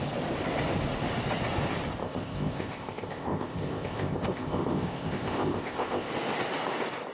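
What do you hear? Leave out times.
A 15-car JR East Tokaido Line local train, E233 series cars in front and E231 series at the rear, running into the station close by: wheels clattering over rail joints and points.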